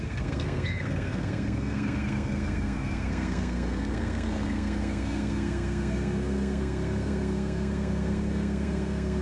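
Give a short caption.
ATV engine running under way, its pitch falling and rising several times as the throttle is eased off and opened again, over a steady rush of noise.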